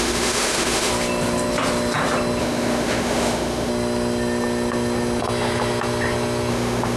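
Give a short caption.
Steady low electrical hum, with scattered light clicks and knocks throughout.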